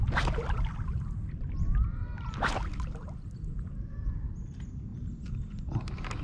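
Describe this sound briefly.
Low rumble of wind and water on an action camera's microphone.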